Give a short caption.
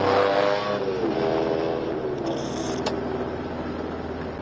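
Steady road and engine noise heard from inside a car moving through traffic.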